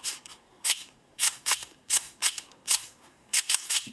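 Airsoft Hi-Capa pistol with an Airsoft Masterpiece 22LR slide being racked by hand over and over: sharp metallic clicks, mostly in quick pairs, as the slide is pulled back and snaps forward under its recoil spring.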